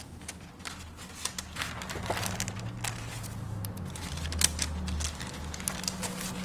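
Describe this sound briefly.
Paper rustling and crinkling as the stiff pages of a photo album are turned by hand, with small clicks as the pages are handled.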